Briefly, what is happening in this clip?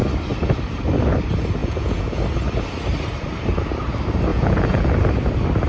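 Long freight train rolling past at a distance: a steady rumble of its cars on the rails, swelling a few times.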